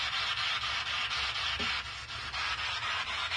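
SB7 Spirit Box sweeping through radio stations: a steady hiss of radio static broken into a fast, even ticking as it steps from station to station.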